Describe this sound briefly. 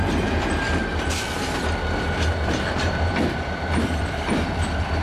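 Reading & Northern diesel locomotives hauling covered hopper cars, with a deep steady engine rumble and a steady high-pitched whine.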